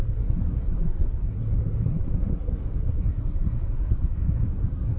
Take the bus, In the bus, lunar New Year, Bus message broadcast sound
Binaural recordings, Sony PCM D100+ Soundman OKM II